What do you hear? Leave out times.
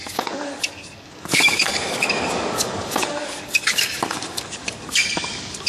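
Tennis rally on a hard court.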